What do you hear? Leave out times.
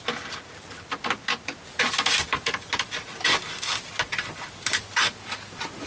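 Brittle fiberglass laminate being pried and broken off a countertop edge by hand.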